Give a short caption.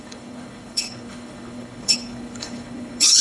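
Autel X-Star Premium drone sounding its power-up beeps.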